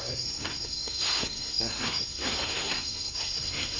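Steady high-pitched chorus of night insects in tropical rainforest, with footsteps and leaves brushing as people push through the undergrowth.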